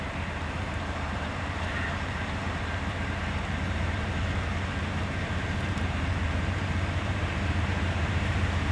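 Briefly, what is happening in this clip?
Diesel locomotives of an approaching Norfolk Southern freight train running with a steady, pulsing low rumble.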